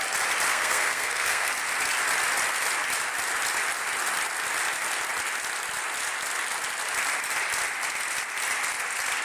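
A large audience applauding, dense steady clapping that eases a little near the end.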